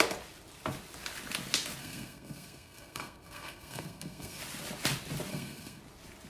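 Scissors snipping through bubble wrap, with the plastic crinkling and rustling as it is pulled apart. Irregular sharp snips and crackles, the loudest about a fifth of a second in and another about five seconds in.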